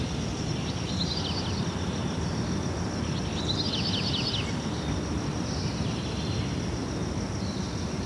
Soundscapes > Urban
Madrugada de verano desde mi ventana con viento, grillos, aves y fondo de ciudad /// Summer's dawn from my window's perspective, with wind, crickets, birds and cityscape
Son las 4am de la madrugada de enero y las aves empiezan a cantar y se escucha el leve bramido del tráfico despertar a lejos en la ciudad. Algunos grillos siguen cantando. 4am in a January morning. Morning dawn of birds can be heard, with distant early traffic, city is waking up. Some crickets are still singing. Zoom F6 + Behringer C2 pair ORTF
park, crickets, traffic